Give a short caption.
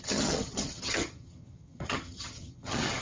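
Nylon webbing strap being worked loose and pulled off a rolled self-inflating sleeping pad, heard as a series of separate brief rustles and scrapes.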